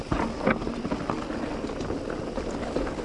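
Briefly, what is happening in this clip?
Mountain bike ridden down a rough trail: a constant rush of tyre and wind noise with frequent rattling knocks from the bike as it goes over bumps.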